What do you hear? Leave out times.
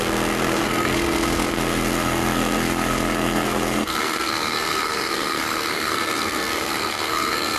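Small DC motor of a model borewell drilling rig running with a steady high whine as it turns the drill pipe.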